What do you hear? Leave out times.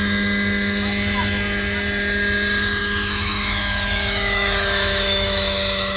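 Radio-controlled scale model helicopter in flight, its engine and rotor holding a steady pitched drone.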